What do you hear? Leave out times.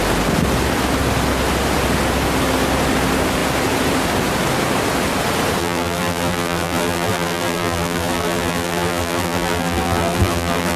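Steady rushing hiss, with a few faint short knocks.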